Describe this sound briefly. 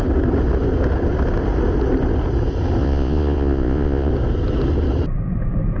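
Harley-Davidson Dyna's V-twin engine running at highway speed under heavy wind rush on the handlebar-mounted camera, loud and steady.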